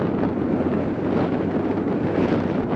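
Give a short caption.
Steady wind rush on the microphone of a motorcycle riding at road speed, with a low engine hum underneath.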